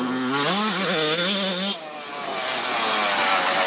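Dirt bike engine running under throttle, its pitch wavering up and down as the throttle is worked. It gets louder and brighter for about a second, then the sound changes abruptly and the engine note falls steadily.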